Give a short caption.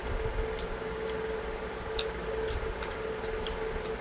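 Two people eating fried chicken wings and rice with their hands: scattered soft mouth clicks and smacks of chewing and picking meat off the bone.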